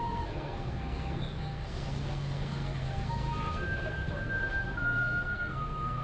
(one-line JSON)
{"title": "Dazhong St., Tamsui Dist., New Taipei City - Walking on the road", "date": "2016-04-07 17:51:00", "description": "Walking on the road, Traffic Sound, Garbage trucks, Go into the Sunset Market", "latitude": "25.18", "longitude": "121.45", "altitude": "46", "timezone": "Asia/Taipei"}